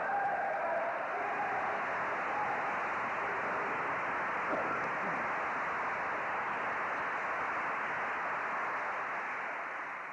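Audience applause: a dense, even clatter of many hands, heard muffled through the narrow band of an old recording. It dies away from about nine and a half seconds in.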